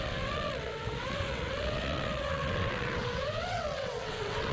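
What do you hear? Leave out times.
FPV racing quadcopter's brushless motors and propellers whining, the pitch rising and falling constantly with the throttle, over rushing air noise.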